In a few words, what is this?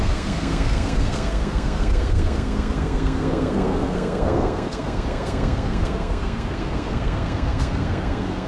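wind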